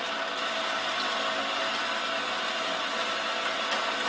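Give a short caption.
Small battery motor and plastic gears of a toy magnetic fishing game whirring steadily as the pond turns the fish round.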